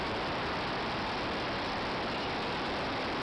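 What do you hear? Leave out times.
Loud, steady rushing noise with no tone or rhythm, unchanged throughout.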